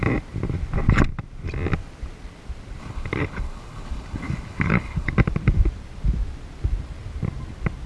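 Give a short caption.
Low rumble of wind and water on the microphone, with scattered knocks and clicks from the plastic kayak and fishing rod being handled.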